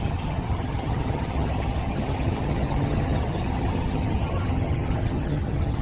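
Steady low rumble of city street noise with road traffic.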